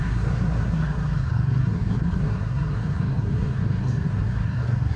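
Motor scooter engine running at a steady speed while being ridden, a constant low drone.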